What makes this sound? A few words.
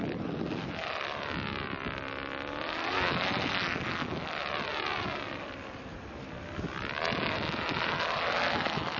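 wind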